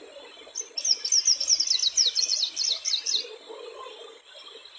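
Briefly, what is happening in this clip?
A small songbird sings one fast phrase of about a dozen high, downward-sweeping notes.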